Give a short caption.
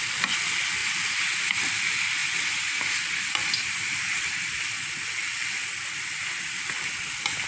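Chopped chicken sizzling in a frying pan while a wooden spatula stirs it, with scattered sharp taps and scrapes of the spatula against the pan. The chicken is cooking in the juices it has released.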